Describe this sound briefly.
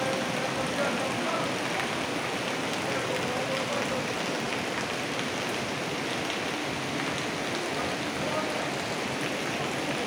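Steady hiss of heavy rain pouring down, mixed with the rush of a flooding river.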